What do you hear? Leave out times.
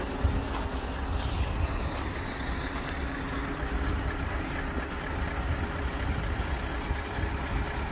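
Road vehicles, among them a lorry, idling in a queue at a closed level crossing: a steady low engine rumble with a faint hum.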